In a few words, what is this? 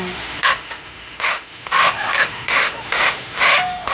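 ladle and wok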